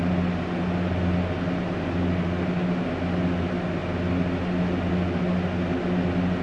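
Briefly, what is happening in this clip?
Fan running steadily: a low hum made of a few steady tones under an even rush of air.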